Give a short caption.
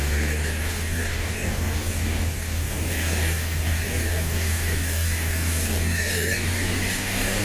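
Suzuki Bandit 600's inline-four engine under way.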